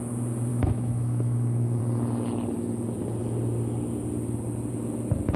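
Aerial firework shells bursting: a sharp bang about half a second in and two more in quick succession near the end, over a steady low rumbling hum.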